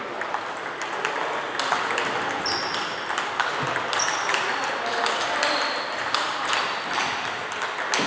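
Table tennis balls clicking off tables and bats in quick, irregular succession, with rallies going at several tables at once, over steady hall noise; a few short high squeaks.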